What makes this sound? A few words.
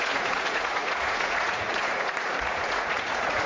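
applause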